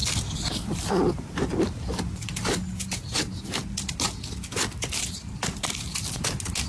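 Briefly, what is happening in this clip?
A small knife scraping and trimming the dirty stem base of a large king bolete (Boletus edulis var. grandedulis), in irregular short scrapes and clicks over a low steady rumble.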